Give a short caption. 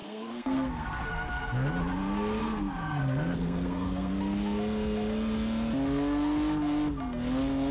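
BMW E36 drift car's engine revving up and down again and again as it slides around a skid pad, with its tyres squealing.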